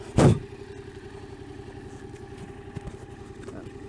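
Yamaha MT-07's parallel-twin engine running steadily at low revs, with one short, loud bump about half a second in.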